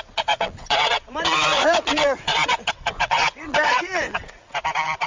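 Goose honking in a rapid series of short, harsh calls, loudest and most crowded around one and a half seconds in. The honking of a goose aggressively defending its territory.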